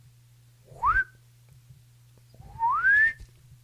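Ultem top cap squeaking as it is spun and pushed down onto a TM24 atomizer: two rising squeaks, a short one about a second in and a longer one near the end, with light handling knocks.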